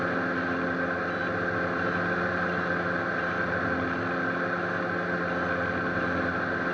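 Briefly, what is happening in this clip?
Beechcraft Baron B55's left piston engine and propeller running steadily, heard inside the cockpit: the right engine is shut down with its propeller feathered, so the twin is flying on one engine.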